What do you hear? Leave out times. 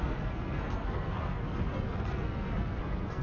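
Steady low rumble of car cabin noise, the vehicle's engine and running noise heard from inside the car.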